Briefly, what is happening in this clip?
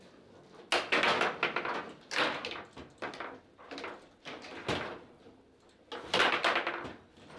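Foosball table clatter: the ball is struck by the plastic figures and the rods knock against the table, giving irregular sharp knocks with a brief ring, about fifteen in all.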